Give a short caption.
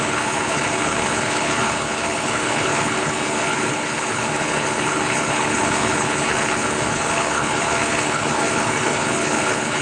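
Milling machine spindle running at its top speed, about 4,250 rpm, while a 3/32-inch end mill cuts a groove 30 thousandths deep in a metal part. The sound is a steady, even hum with several steady tones and no change in level.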